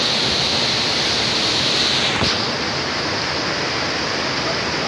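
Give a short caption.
A small waterfall pouring over rocks into a pool: a loud, steady rush of water.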